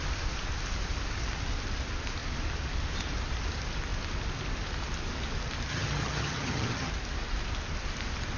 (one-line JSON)
{"title": "tree, islands tail, Mitte, Berlin, Germany - rain", "date": "2015-09-06 14:03:00", "description": "Sonopoetic paths Berlin", "latitude": "52.51", "longitude": "13.41", "altitude": "32", "timezone": "Europe/Berlin"}